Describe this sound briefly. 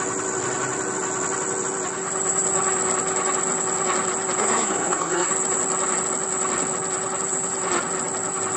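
Metal lathe running with a steel workpiece spinning in the chuck.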